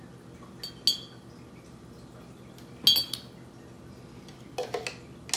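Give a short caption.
A metal spoon clinking and scraping against a plastic cup and a glass jar.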